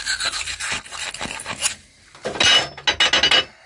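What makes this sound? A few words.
scrubbing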